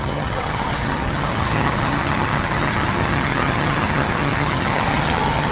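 Outdoor air-conditioner condenser unit running: a steady compressor hum under the rush of its fan.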